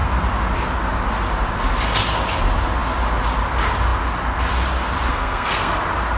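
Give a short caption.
Steady low hum and hiss of room tone, with a few faint rustles and soft bumps of a person shifting on an exercise mat and handling a fabric resistance band.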